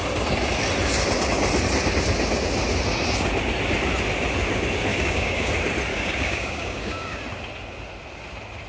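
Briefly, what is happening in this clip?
SEPTA Regional Rail electric multiple-unit train passing at speed, its wheels running on the rails.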